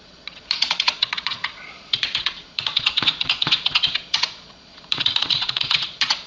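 Typing on a computer keyboard in several quick bursts of keystrokes with short pauses between them, starting about half a second in.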